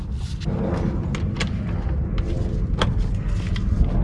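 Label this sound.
ratchet wrench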